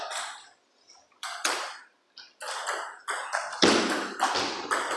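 Table tennis balls clicking off rackets and bouncing on the tables: a quick, irregular run of sharp taps that starts about one and a half seconds in, with rallies on more than one table overlapping.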